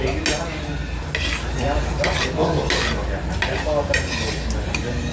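Metal spoon and chopsticks clinking and scraping against a serving plate as saucy noodles are mixed, with irregular sharp clinks every half second to second.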